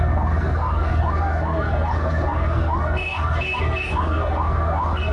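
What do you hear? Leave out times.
Emergency vehicle siren in a fast yelp.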